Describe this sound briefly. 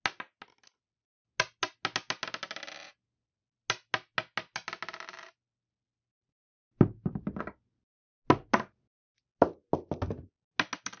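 A run of separate recordings of small objects dropped onto a hard wooden floor or desk, among them a crushed aluminium beer can, a credit card and a wicker fruit basket. Each drop is a short cluster of bounces, clatters and rattles that rings briefly and dies away, with silent gaps between drops.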